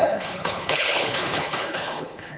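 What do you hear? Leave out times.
A table-tennis point being played: sharp taps of the ball off the bats and the table, mixed with loud voices.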